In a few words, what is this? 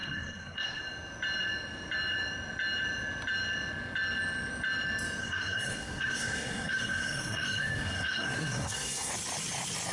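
passenger train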